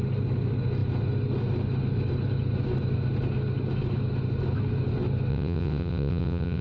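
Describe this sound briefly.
Diesel-electric locomotive running steadily under way: an even, loud engine drone with several steady whining tones above it.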